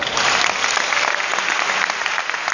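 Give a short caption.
Audience applauding.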